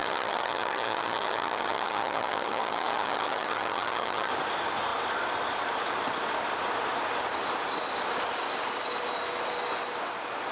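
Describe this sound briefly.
A train rolling along the rails at a station.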